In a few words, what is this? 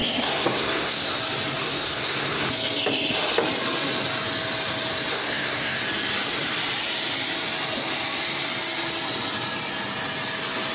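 plasma cutter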